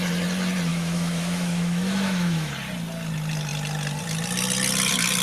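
Ferrari supercar's engine idling steadily, with a brief rise in revs about one and a half seconds in that falls back to idle.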